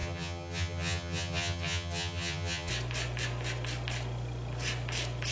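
A dark soft pastel stick scratching across pastel paper in short, quick strokes, about four a second, with a brief pause a little past three and a half seconds in. The strokes lay in the dark underpainting that the lighter colours will be built on.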